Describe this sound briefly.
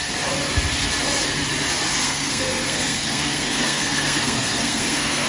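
Pressure-washer water jet spraying onto the metal wire fan guard grille of an air-conditioner outdoor unit.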